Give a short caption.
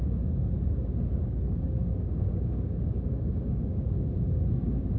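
Touch-free car wash dryer blowers on a Belanger Kondor running during the drying cycle, a steady loud rush of air heard from inside the car as it blows water off the windshield.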